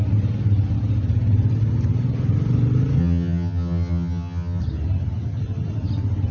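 Steady low engine-like rumble, a little louder between about a half and three seconds in.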